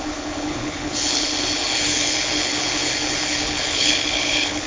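Tool and cutter grinder's spindle running with a steady hum. About a second in, the grinding wheel meets the face of an end mill tooth, giving a high, hissing grind that lasts about four seconds and stops just before the end.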